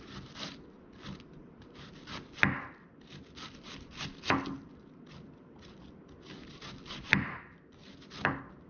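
Knife finely slicing cabbage on a cutting board: a run of quick soft cuts, with four sharper knocks of the blade on the board.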